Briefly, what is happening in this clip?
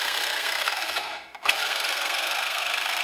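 A power tool cutting into steel exhaust tubing.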